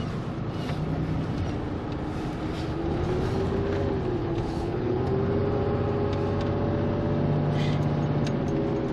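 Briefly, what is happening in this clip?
Pickup truck engine running as the truck drives slowly over a snow-covered street, heard from inside the cab.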